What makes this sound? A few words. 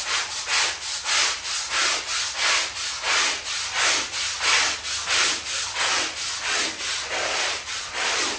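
scrub brush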